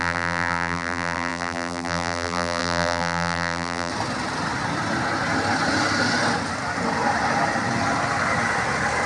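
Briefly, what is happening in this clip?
Steady road traffic noise.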